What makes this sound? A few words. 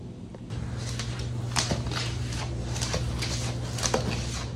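iguana claws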